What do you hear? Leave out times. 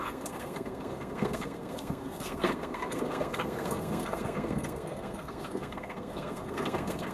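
Off-road vehicle's engine running at low speed, heard from inside the cab, with frequent knocks and rattles as it bumps along a rutted dirt track.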